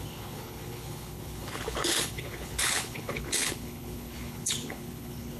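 A wine taster drawing air through a mouthful of red wine: four short slurps starting about two seconds in, the last one briefer.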